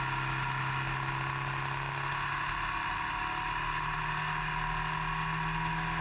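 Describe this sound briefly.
Motorcycle engine running at road speed over steady wind and road noise, its pitch shifting a few times as the speed changes.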